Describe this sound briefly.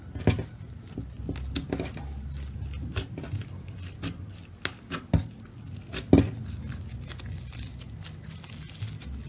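Thick, opaque slime being pressed, spread and folded by hand, giving off irregular sticky clicks and pops.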